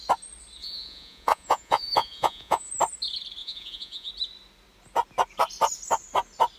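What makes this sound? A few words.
chicken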